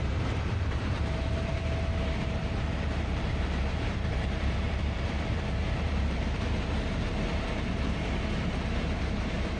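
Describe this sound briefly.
Helicopter cabin noise in flight: a loud, steady deep rumble of the rotor and engine with a constant high whine above it.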